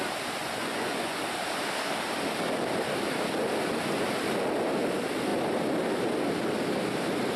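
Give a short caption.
Sea surf breaking on the shore.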